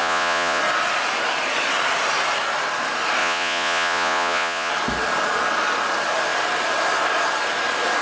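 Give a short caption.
Nilfisk GM80 canister vacuum cleaner running steadily with a floor nozzle working a hard floor, a thin steady whistle over the motor noise.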